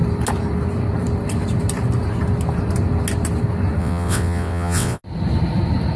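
Cabin noise of an Airbus A320-family airliner taxiing after landing: a steady low rumble with scattered sharp clicks. The sound cuts out for a split second about four and a half seconds in, then returns with a faint steady whine.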